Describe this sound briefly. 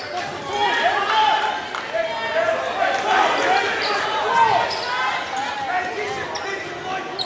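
Live basketball game in an echoing gym: a ball bouncing on the hardwood court among players' and spectators' voices.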